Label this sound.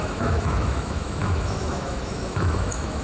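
basketball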